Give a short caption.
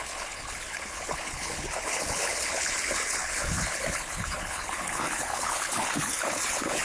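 Shallow stream trickling and gurgling over rocks.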